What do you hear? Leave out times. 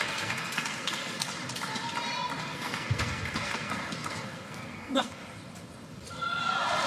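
Table tennis rally.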